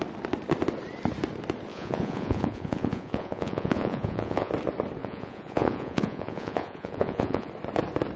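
Many fireworks going off at once: a continuous barrage of overlapping bangs and crackling firecracker pops, several a second, with aerial shells bursting overhead.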